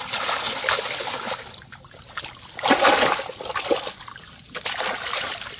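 Water splashing in irregular bursts, the loudest about two and a half seconds in.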